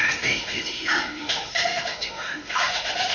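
Baby spoon clicking and scraping against a feeding bowl in several short bursts as a spoonful of baby food is scooped up.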